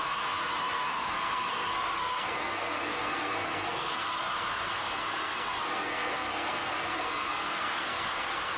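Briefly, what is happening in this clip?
Belt-driven stone lathe running steadily while a hand-held tool cuts into a spinning soapstone block, a steady machine hum with a hiss from the cutting.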